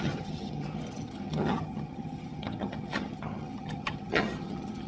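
Light handling noises from a power cord being plugged in: a few short clicks and rattles, the clearest about three and four seconds in, over a faint steady room hum.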